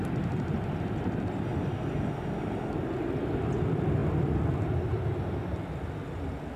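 Boeing 737-400's two CFM56-3 turbofan engines at take-off thrust, a steady low rumble as the jet climbs away, easing a little near the end.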